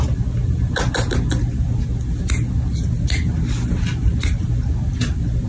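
Light, sharp clicks and ticks from a Belgian Malinois puppy playing with a towel on carpet, a quick run of them about half a second in and a few single ones after, over a low steady hum.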